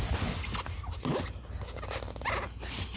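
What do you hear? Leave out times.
Plastic glove box of a 2014 GMC Sierra being worked out of the dashboard: an irregular run of clicks, knocks and rattles.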